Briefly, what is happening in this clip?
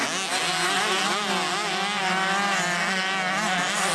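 Several motocross bikes racing, their engines revving up and down through the gears, with many rising and falling pitches overlapping.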